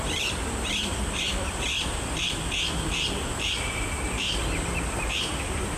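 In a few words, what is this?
bird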